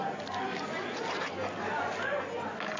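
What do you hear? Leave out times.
Indistinct chatter of many diners.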